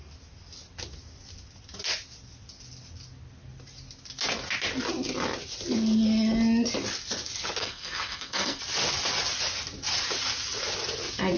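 Plastic shrink-wrap being pulled off a new laptop box by its pull tab, crinkling and tearing, starting about four seconds in. Before that there is one sharp click about one and a half seconds in, and a short pitched hum-like sound runs for about a second midway through the crinkling.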